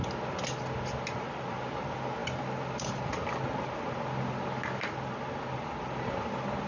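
Scissors snipping black tape into short strips: a scattering of sharp snips and clicks, two close together about five seconds in, over a steady low hum.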